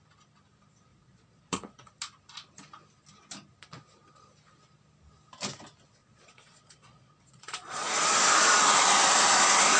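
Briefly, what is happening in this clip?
Hair dryer blowing hot air along a TV's LED backlight strip to loosen its adhesive for removal.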